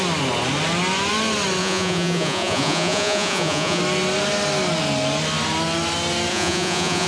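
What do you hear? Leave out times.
Small two-stroke chainsaw cutting the tree.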